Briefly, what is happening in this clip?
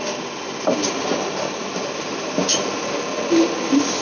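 Eating by hand: fingers squishing and mixing rice with vegetable curry on a plate, with mouth sounds of eating and a scatter of short, sharp clicks and a few louder bursts.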